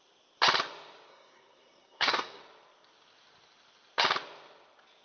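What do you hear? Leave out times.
Airsoft gun firing single shots.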